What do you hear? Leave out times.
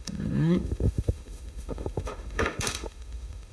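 Scattered clicks and knocks of handheld two-way radios being handled and their keypad buttons pressed.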